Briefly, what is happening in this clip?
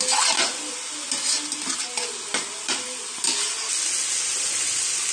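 Chopped fenugreek, spinach and bathua greens sizzling as they fry in oil in a metal kadai, stirred with a steel spatula that scrapes and taps against the pan.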